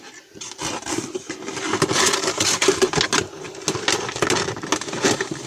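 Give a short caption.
Cardboard figure box being handled as its top flap is pried open.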